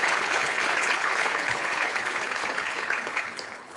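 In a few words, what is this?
audience applause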